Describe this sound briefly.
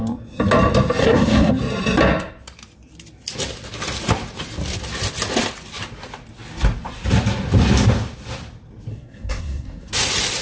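Earthenware clay dishes being handled and knocking against each other, with the rustle of their paper wrapping.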